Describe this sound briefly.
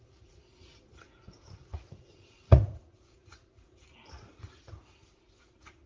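Light handling clicks and knocks from kitchen work.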